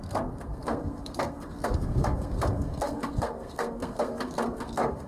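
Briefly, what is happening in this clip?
Wrench working a bolt on the sheet-metal blower housing of a squirrel-cage fan, tightening the motor mount.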